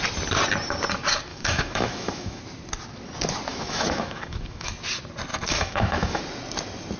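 A paper template being taped onto a piece of cardboard: short rasps of tape pulled and torn from the roll, paper and cardboard rustling, and a few sharp taps as the cardboard is handled.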